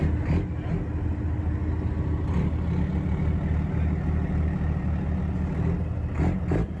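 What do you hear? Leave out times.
Heavy turbocharged racing-truck diesel engines idling with a steady low drone.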